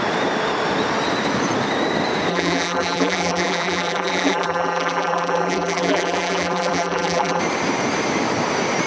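Loud, steady rush of wind over the microphone of a mountain bike descending a paved mountain road at high speed (60+ km/h), with a faint wavering whistle above it.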